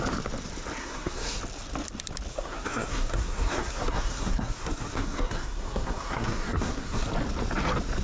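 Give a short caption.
Mountain bike riding down a dirt forest trail: tyres running over the ground and the bike's parts rattling over bumps.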